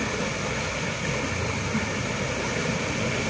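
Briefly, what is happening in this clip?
River water flowing in a steady rushing noise.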